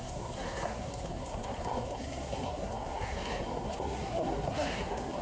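Steady rushing roar of wind and wildfire buffeting a body camera's microphone, with scattered small crackles and clicks.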